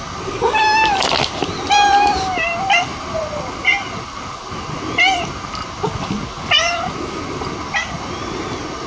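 Cat meowing repeatedly: a string of short, high meows about every second, with a longer call about half a second in. A sharp knock sounds about a second in.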